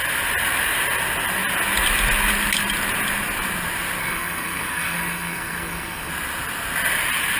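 Steady wind and water noise on an open boat, with a faint low hum that comes in about a second in and fades out later. A single sharp click sounds about two and a half seconds in.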